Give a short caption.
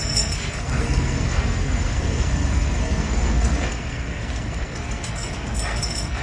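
Dogs moving about on a concrete yard: many light clicks and ticks of claws and collar tags.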